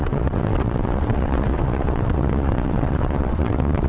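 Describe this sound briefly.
Wind rushing and rumbling on the microphone of a camera mounted outside a moving campervan, a steady noise with no breaks.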